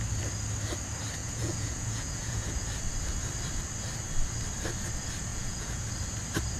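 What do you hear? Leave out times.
Cold Steel Bushman knife blade shaving curls off a pine stick to make a feather stick.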